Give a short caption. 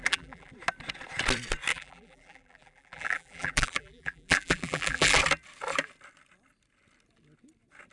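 Tandem paraglider landing in long grass. The rushing wind on the microphone stops, and a burst of knocks, rustles and scrapes follows as the harness and bodies hit the ground and slide through the grass.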